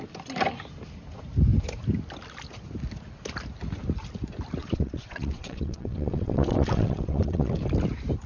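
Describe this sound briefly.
Shallow rock-pool water sloshing and splashing as gloved hands feel under stones, with irregular knocks of rock and shell and wind rumbling on the microphone.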